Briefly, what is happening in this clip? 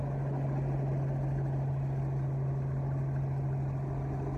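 Helicopter engine and rotor drone heard from inside the cabin: a steady low hum with a strong low tone.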